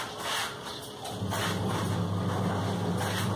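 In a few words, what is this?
machine hum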